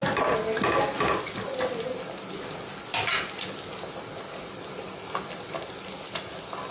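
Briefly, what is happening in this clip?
Masala gravy with green peas sizzling and simmering in an aluminium pressure cooker pot, with a steady hiss.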